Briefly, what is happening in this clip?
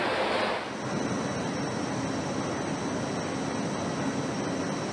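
Steady rushing, whirring noise of factory machinery at work, with robots and fibre-placement equipment laying up composite fan-blade material.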